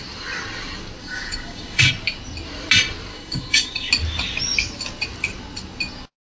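Small steel bowl pressing a coconut and pistachio topping into sesame-peanut jaggery mixture in a steel plate: two sharp ringing metal clinks about a second apart, then lighter taps and scrapes.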